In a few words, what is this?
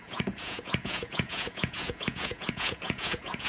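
balloon pump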